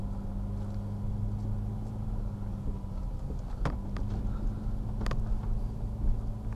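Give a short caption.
A car driving: steady engine hum and road rumble.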